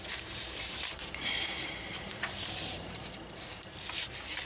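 Pages of a handmade junk journal turned and handled: soft paper rustling and brushing, with a few light clicks and taps.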